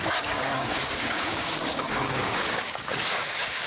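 Rally car driven flat out, a loud, rough engine note under a dense rushing noise, with a few sharp knocks in the second half.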